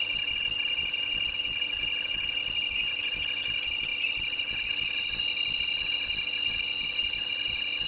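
Night insect chorus: a steady, high-pitched trilling in several layered tones, with no rumble or blasts from the eruption audible.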